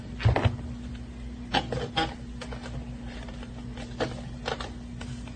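Scattered light taps and rustles of cut-out designs being handled and pressed onto a homemade cup drum, the loudest a pair of taps about half a second in, over a faint steady hum.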